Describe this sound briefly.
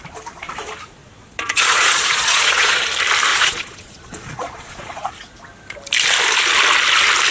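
Sapodilla fruits being washed by hand in a metal basin of water.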